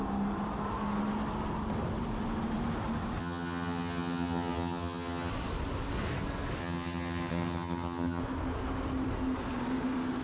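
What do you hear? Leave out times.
Electric go-kart running on the track: a steady motor whine that rises and falls slightly with speed over a constant rumble, with short high squeals now and then.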